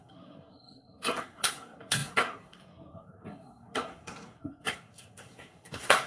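Irregular sharp clicks and knocks as a gas stove burner is lit and a frying pan is handled on its metal grate, the loudest near the end.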